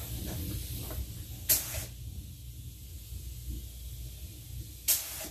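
LVLP gravity-feed spray gun (SprayIt 33000) hissing as it sprays paint. There is a steady hiss for about two seconds ending in a louder blast, then two more short blasts near the end as the trigger is pulled again.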